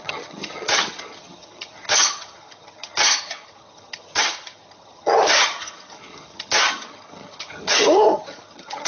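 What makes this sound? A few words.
BB pistol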